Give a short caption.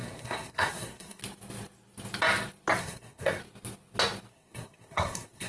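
Long-handled spatula scraping and knocking against a stainless steel wok while stirring garlic in hot oil.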